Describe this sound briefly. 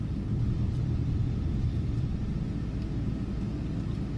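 Steady low rumble inside the cabin of a Boeing 777-200ER on the ground, its Rolls-Royce Trent 800-series engines at idle.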